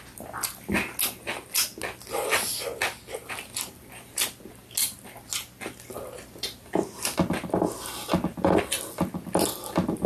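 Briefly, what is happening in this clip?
A person biting and chewing crispy Goobne chicken.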